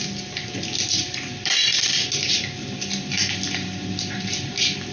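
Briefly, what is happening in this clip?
Food bowls clattering on a hard floor as a small dog eats from a stainless steel bowl and noses a plastic bowl about.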